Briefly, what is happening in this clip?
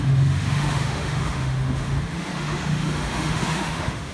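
Gentle sea waves washing on the shore with wind on the microphone, under a low steady hum.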